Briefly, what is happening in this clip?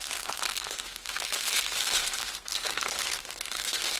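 Small plastic zip bags of diamond-painting drills crinkling and rustling as they are gathered and shuffled together by hand, a continuous crackle of many small clicks.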